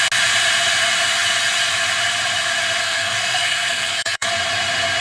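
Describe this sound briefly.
Steady loud rushing hiss with a faint steady whistle, picked up by the camera riding in a high-power rocket's nose cone.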